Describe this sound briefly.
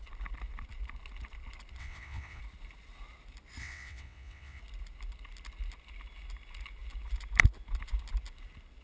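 Mountain bike riding over a gravel track: a steady low rumble of wind on the microphone and tyres on gravel.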